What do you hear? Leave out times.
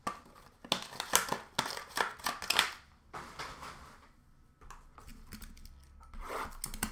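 Hockey card packs being torn open, their wrappers crinkling and ripping in several bursts with short pauses between.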